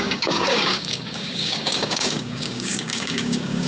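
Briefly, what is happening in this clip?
A few sharp metallic clicks and clinks.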